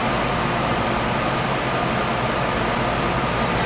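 Room fans and an air conditioner running: a steady, even whoosh with a low hum underneath.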